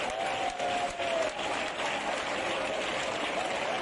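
A congregation clapping steadily, with a few voices calling out over it.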